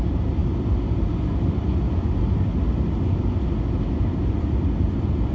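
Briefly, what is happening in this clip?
Cabin noise inside an Airbus A320 during its approach to landing: the steady low rumble of the engines and the airflow over the fuselage, heard from a window seat over the wing.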